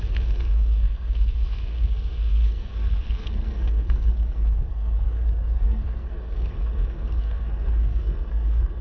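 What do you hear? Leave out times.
Wind buffeting the microphone of a camera on a moving bicycle: a steady, heavy low rumble with a lighter hiss over it.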